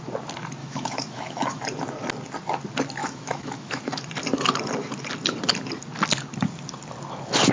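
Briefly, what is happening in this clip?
Close-miked eating sounds of a person biting into and chewing a chili cheese hot dog.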